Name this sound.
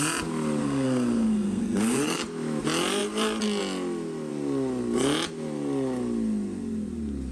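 car exhaust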